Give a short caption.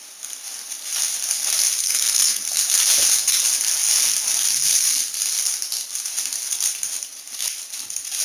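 Close-up chewing and mouth noises of someone eating a polvorón, a dry, crumbly shortbread.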